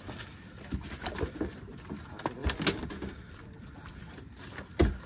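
Irregular knocks and thumps of hands, net and catch working against the boat, with the loudest, a heavy thump, about four and a half seconds in.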